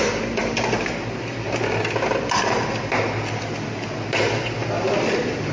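Hands working on the contactors and thermal overload relay in a motor control panel: irregular sharp clicks and taps of parts and wiring being handled, the loudest a little under two and a half seconds in and about halfway through, over a steady low hum.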